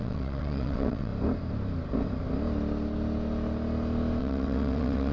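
Yamaha Byson motorcycle's single-cylinder engine running under way. Its pitch dips and climbs several times in the first few seconds, then pulls steadily with a slowly rising pitch.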